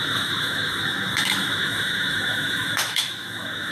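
A metal spoon clicking lightly against a glass bowl while scooping beaten yogurt, two pairs of short clicks about one and a half seconds in and about three seconds in, over a steady low hiss.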